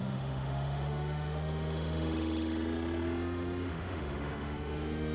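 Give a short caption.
Pit bike's single-cylinder engine under hard acceleration on a track: the pitch climbs through each gear and drops at every upshift.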